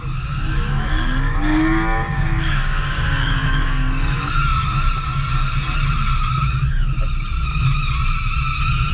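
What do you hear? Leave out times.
BMW E36 drift car's engine heard from inside the cabin, revving up and down through a series of drifts with tyres squealing and skidding.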